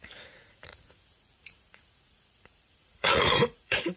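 A man's loud throat outburst, a cough or burp, about three seconds in, lasting half a second, with a short second one just before the end. Before it there are only a few faint clicks.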